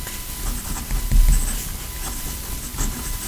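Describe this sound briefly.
Broad-nib Narwhal Key West fountain pen writing on Oxford Optic notepad paper: faint scratching, with small scattered ticks as the nib moves through the letters and lifts between strokes.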